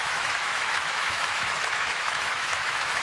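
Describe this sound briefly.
Large audience applauding, a steady dense clatter of many hands clapping.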